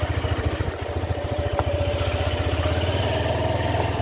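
Engine running steadily, a fast, even low pulsing.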